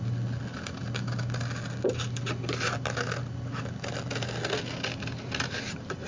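Scissors cutting fleece fabric: faint, irregular snips and rustles, with one brief louder sound about two seconds in.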